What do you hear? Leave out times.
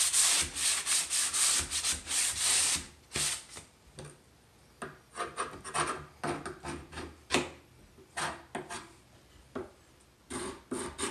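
Short, repeated scraping strokes of a hand scraper along the painted wooden legs of a chair, chipping the paint off for a distressed look.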